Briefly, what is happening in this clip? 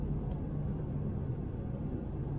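Steady low rumble of a DAF XF 530 truck's engine and road noise heard inside the cab while driving at reduced speed.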